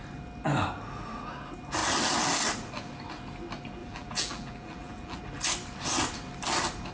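A person slurping noodles: several hissing pulls, the longest and loudest about one and a half seconds in, then shorter slurps and mouth sounds.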